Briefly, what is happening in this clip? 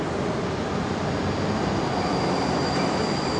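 Freight train of tank wagons behind a twin-section ET40 electric locomotive rolling past, its wheels rumbling on the rails with a steady high-pitched wheel squeal.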